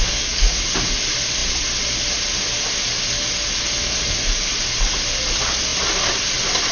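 Chicken, mushrooms and mixed vegetables sizzling steadily in hot oil in a frying pan, with a few faint low thumps.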